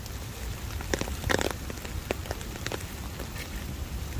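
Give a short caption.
Rain pattering on an umbrella.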